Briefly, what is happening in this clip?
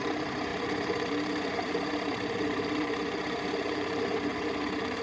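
A milling machine's end mill cutting a slot in the crankshaft bar, taking a 20-thou-deep pass.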